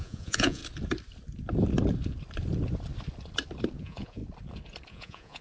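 Dog eating from a metal bowl: a quick, irregular run of clicks and chomps as it eats.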